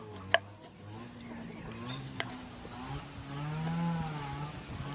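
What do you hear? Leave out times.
A spoon scraping the skin off fresh ginger root on a wooden chopping board.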